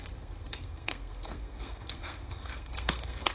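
Close-up chewing of crunchy mini puffed rice cake bites: a low, scattered run of small crisp crunches.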